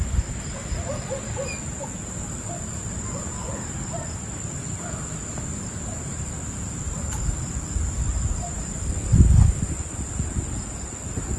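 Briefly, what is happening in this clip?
Insects singing at dusk, a steady high-pitched trill.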